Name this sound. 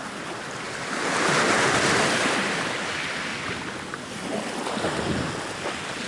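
ocean waves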